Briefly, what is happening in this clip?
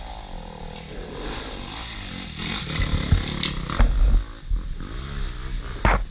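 Dirt bike engine revving up and down while riding a rough wooded trail.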